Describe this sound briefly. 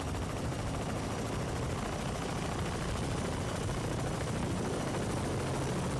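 Helicopter rotors and turbine engines running steadily in flight.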